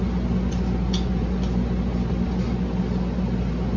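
Steady low room hum with a few faint, short mouth clicks from chewing fried shrimp.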